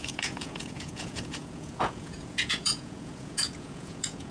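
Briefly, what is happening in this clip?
Metal spoon clinking and scraping against a ceramic bowl while tossing a salad of chopped tomatoes and onions: irregular sharp taps, often several in quick succession.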